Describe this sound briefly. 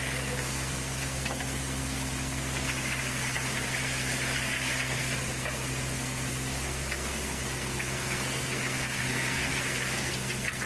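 Diesel engine of a Hyundai 17 mini excavator running steadily while it digs.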